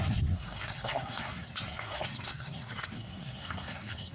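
Legs wading and sloshing through shallow muddy water, with many short wet squelching clicks as feet pull out of the mud, and a heavier low rush right at the start.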